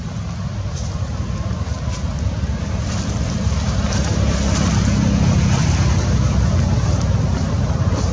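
Steady low rumble with hiss, growing louder toward the middle, with a few faint clicks early on.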